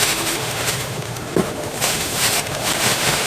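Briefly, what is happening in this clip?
Night-market stall ambience: a steady background murmur of the market with scattered sharp clicks and clatter.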